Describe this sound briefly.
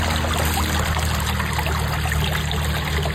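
Shallow creek trickling over stones: a steady wash of running water with many small splashes and drips.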